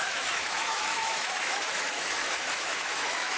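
Studio audience applauding steadily, with a few voices calling out in the crowd.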